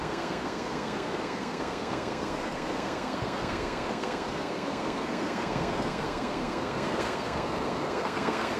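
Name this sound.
river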